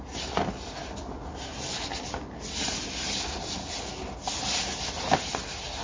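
Hands turning over and rubbing a small cardboard Echo Dot retail box, a faint rustling and scraping with a few light knocks.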